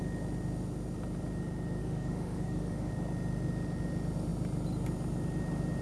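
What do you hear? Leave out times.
Vehicle engine running at a steady, unchanging speed, with a faint thin high whine over it.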